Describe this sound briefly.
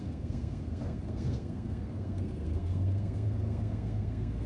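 City bus heard from on board while driving: a steady low engine drone and road rumble.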